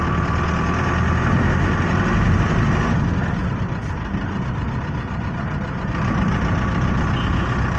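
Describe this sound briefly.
Engine and road noise from inside a moving vehicle.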